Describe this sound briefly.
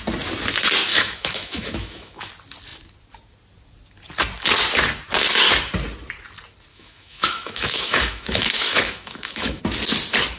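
A large batch of glossy, glitter-flecked slime being kneaded, pressed and stretched by hand, making sticky crackling and clicking pops.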